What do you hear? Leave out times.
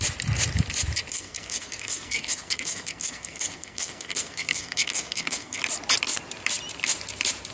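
An Amazon parrot chewing on a wooden perch with its beak.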